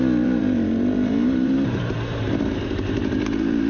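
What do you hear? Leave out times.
KTM 250 XC two-stroke dirt bike engine being ridden on a trail, the revs climbing and falling again and again as the throttle is worked.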